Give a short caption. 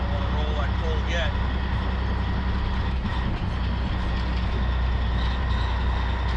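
Diesel engine of a 1984 Peterbilt 362 cabover truck running under way at low speed, with a steady high whine over the engine note.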